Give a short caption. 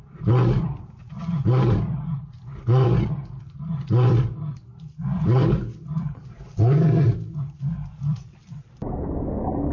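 A sleeping lion snoring.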